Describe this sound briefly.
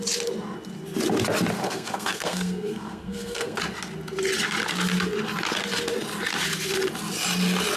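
Paper and cardboard rustling and crinkling as a shipping box is unpacked by hand.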